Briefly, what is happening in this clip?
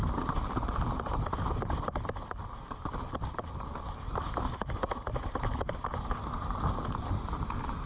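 Kona Honzo ESD hardtail mountain bike ridden down a dirt forest trail, heard from a camera riding along: a steady rush of wind and tyres rolling on dirt, with the bike rattling and knocking over the bumps.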